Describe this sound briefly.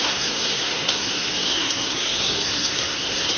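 Steady rainfall, an even hiss with scattered drips. A few bird chirps come through now and then.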